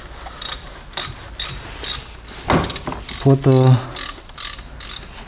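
Ratchet wrench clicking in a steady run of short clicks, about two a second, as it backs out the Torx plug bolt over the crankshaft locking-pin hole on a Renault 1.5 dCi engine. One sharper, louder click comes near the middle.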